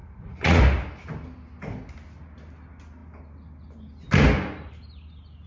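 Lids of large wheeled plastic trash bins slamming shut, twice: one about half a second in and a second, just as loud, nearly four seconds later, with a few lighter knocks and bumps between.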